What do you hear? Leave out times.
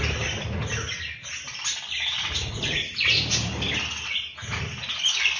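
A flock of budgerigars chattering: many rapid, overlapping chirps and warbles from many birds at once, without a pause.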